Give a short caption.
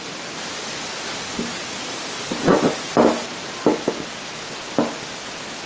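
A handful of faint, short clicks and light taps from a black anodized aluminium camera L-bracket being handled and turned over in the hands, over quiet room tone.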